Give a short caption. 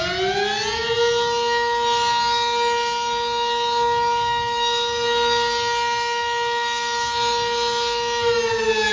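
Lebanon's civil defense siren sounding one long wail.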